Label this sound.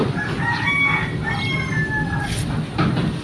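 rooster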